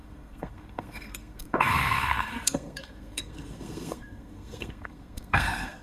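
Metal spoons clinking against bowls, with two loud slurps of chicken soup broth from a spoon, one about two seconds in and one near the end.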